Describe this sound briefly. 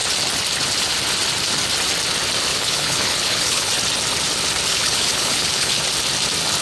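Steady, even sizzling hiss of crab cooking in a hot pan.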